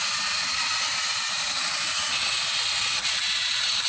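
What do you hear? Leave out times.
Very old motorised TOMY Thomas the Tank toy engine running along plastic track while hauling a string of coaches and wagons: its small motor and gears give a steady, loud, high-pitched whirring buzz.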